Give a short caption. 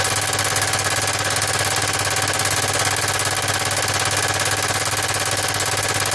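8 mm cine projector running: a steady mechanical whirr over a constant low hum, with no change throughout.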